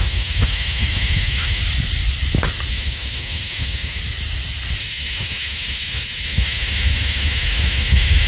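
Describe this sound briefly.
Steady outdoor hiss with wind rumble on the microphone and a few faint scattered clicks, under a faint high-pitched, evenly pulsing tone.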